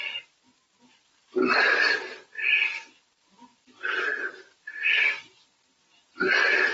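A man breathing hard from exertion during kettlebell upright rows: three faint pairs of breaths, each a longer breath followed by a shorter one, coming about every two seconds in time with the lifts.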